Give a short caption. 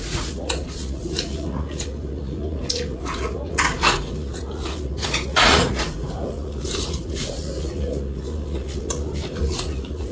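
Eating sounds from fried chicken being eaten by hand: sparse small mouth clicks, chewing and tearing of the meat.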